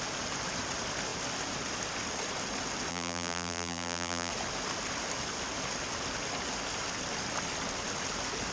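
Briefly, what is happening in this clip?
Steady rush of the River Frome pouring over a weir in heavy flow, heard close to the falling water.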